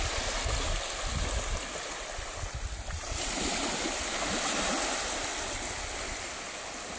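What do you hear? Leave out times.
Small waves washing in and lapping on a sandy shore.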